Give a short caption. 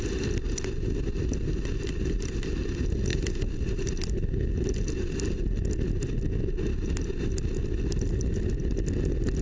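Strong wind on the microphone of a tornado camera probe, a steady low rumble, with many sharp ticks of rain striking the probe.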